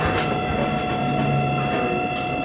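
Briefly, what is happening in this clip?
A Seibu 9000-series train running, heard inside the passenger car. Its Hitachi IGBT VVVF inverter gives a steady high whine of several pitches over the low rumble of the wheels, with scattered clicks from the wheels on the track.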